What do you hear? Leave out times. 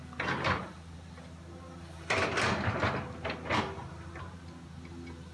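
Excavator's diesel engine running steadily at low revs.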